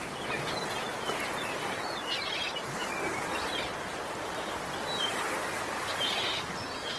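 Nature ambience: small birds chirping now and then over a steady rush of running water.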